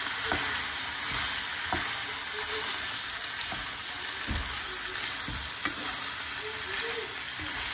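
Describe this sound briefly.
Chicken frying in oil in a pan, sizzling steadily.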